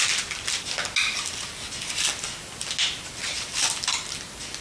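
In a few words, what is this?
plastic bag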